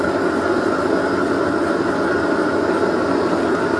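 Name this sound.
blowtorch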